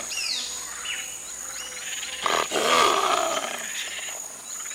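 Jaguarundi snarling: one harsh, raspy call of about a second, starting about two and a half seconds in. It sits over a steady high insect drone, with short falling whistles near the start.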